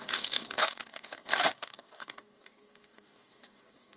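A trading-card pack's foil wrapper being torn open and crinkled by hand, loudest in the first two seconds. It then dies down to faint rustles and clicks as the cards are handled.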